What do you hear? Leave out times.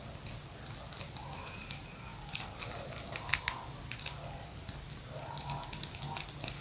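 Long acrylic fingernails tapping and scratching quickly on a small round hard object: a dense, irregular run of faint clicks, with a few sharper taps standing out.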